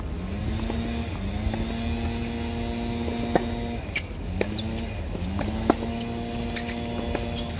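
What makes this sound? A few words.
tennis ball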